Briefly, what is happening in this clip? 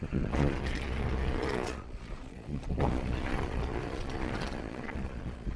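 Downhill mountain bike ridden fast on a dirt trail: wind rushing over the helmet camera, tyres running on dirt and gravel, and the bike rattling and knocking over bumps and jump landings.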